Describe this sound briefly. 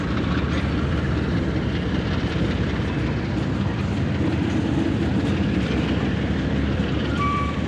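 Freight cars of a long mixed train rolling past close by: a steady rumble of steel wheels on the rails.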